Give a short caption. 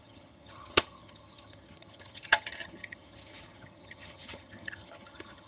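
Scattered sharp clicks and taps of an egg and plastic wrap being handled over a bowl.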